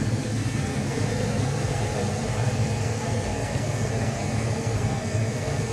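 A steady mechanical hum with a hiss over it.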